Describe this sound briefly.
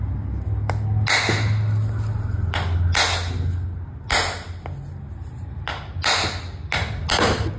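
A knife striking the shell of a sprouted coconut to crack it open.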